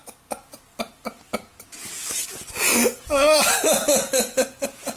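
A man laughing heartily: a string of short breathy laughs, a gasping in-breath about two seconds in, then a louder, wavering burst of laughter from about three seconds.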